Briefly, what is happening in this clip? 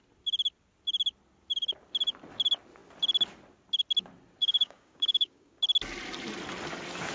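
Crickets chirping.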